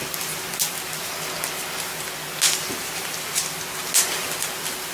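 Four faint, sharp clicks, spaced a second or two apart, as a spark plug cable is twisted out of its rubber plug boot by gloved hands, over a faint steady hum.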